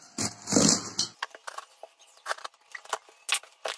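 A box cutter slicing through packing tape and plastic wrap on a cardboard parcel, with one loud tearing rasp about half a second in. After it comes crackling and rustling as the cardboard flaps are opened and the paper packing inside is handled.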